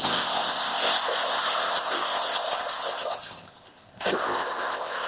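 Water pouring and splashing into a shallow concrete tank, a steady rush that drops away for about a second a little past halfway and then starts again.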